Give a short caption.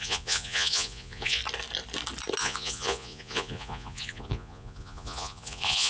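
Crunching and chewing of a crispy fried Korean corn dog.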